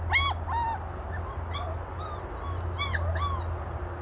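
German Shepherd puppy whimpering and yelping: a string of short, high-pitched cries, each rising and then falling, bunched in the first second and again around three seconds in.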